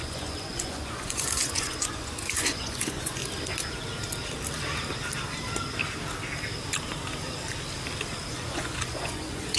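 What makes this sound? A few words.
food crunching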